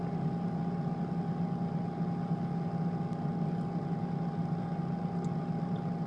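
Steady electrical-type hum, a low drone with a constant higher tone above it, with a few faint ticks in the second half.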